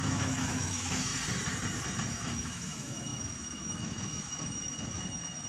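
A low, steady rumble with thin, constant high-pitched tones above it.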